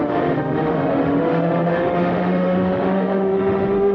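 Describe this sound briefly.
Pacific Electric Red Car traction motors whining, the pitch climbing slowly and steadily as the car gathers speed.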